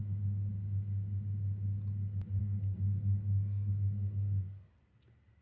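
A steady low hum or rumble that cuts off suddenly about five seconds in.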